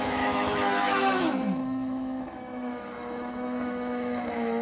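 Pro Stock drag bike's naturally aspirated Suzuki four-cylinder engine held at high revs during a burnout, the rear tyre spinning in a hiss. About a second and a half in the revs drop sharply and the engine runs on at lower revs, rising briefly again near the end.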